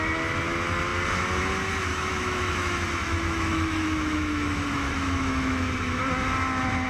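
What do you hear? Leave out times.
600cc superbike race motorcycle engine at full throttle, recorded from an onboard camera over wind rush.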